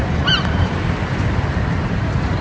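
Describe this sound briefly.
Steady low rumble of city traffic around a public square.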